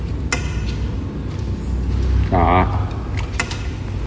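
Metal chopsticks clinking against a ceramic plate: two short, ringing ticks, about half a second in and again near the end.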